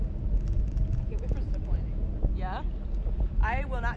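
Steady wind rumble buffeting the microphone of a camera carried aloft on a parasail. A person's voice calls out briefly twice in the second half.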